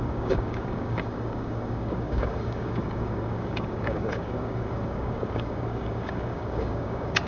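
Steady low rumble of the Snowbirds' CT-114 Tutor jet engines running in the distance, with a few faint clicks.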